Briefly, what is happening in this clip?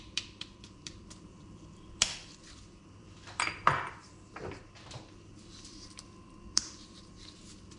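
Kitchen handling sounds over a stainless steel bowl of grated potato.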